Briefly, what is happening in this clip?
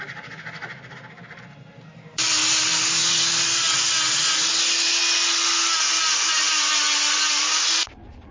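Electric angle grinder fitted with a sanding pad, running at a steady speed while sanding wooden table legs.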